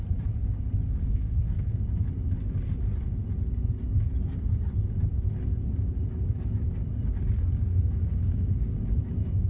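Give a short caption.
Small airliner's cabin during the takeoff roll.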